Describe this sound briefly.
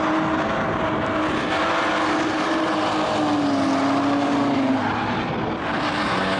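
Drift cars sliding on track, among them a 1996 BMW 528i E39. The engines rev hard, their pitch rising and falling again and again, over a continuous hiss of tyres squealing and skidding.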